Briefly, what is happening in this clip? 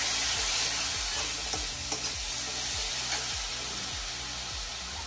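Ground spice masala sizzling and spitting in hot oil in a kadai, with a little water just added to cook the spices, while it is stirred with a metal spatula.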